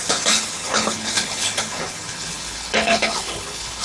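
Steel ladle stirring chicken curry in an aluminium pressure cooker, with several sharp ringing clinks of metal on the pot, the loudest about one second and about three seconds in, over the low hiss of the curry frying.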